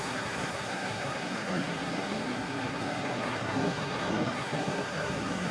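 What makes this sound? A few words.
truck horn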